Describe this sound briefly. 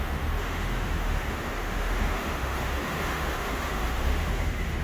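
Rushing creek water.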